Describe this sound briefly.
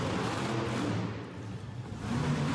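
Monster truck engine revving hard in loud surges as the truck climbs over crushed cars.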